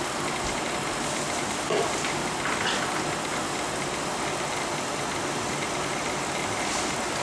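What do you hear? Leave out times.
Steady hiss of room noise.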